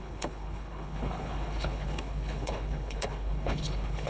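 Light clicks and knocks from the convertible soft top's windshield-header latch and the surrounding plastic trim being handled, over a steady low hum in the car's cabin.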